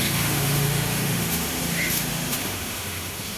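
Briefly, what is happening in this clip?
Serama bantam rooster moving on a tiled floor.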